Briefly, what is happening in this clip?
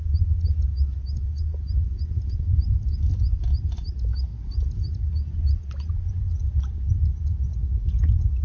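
Wind rumbling on the microphone.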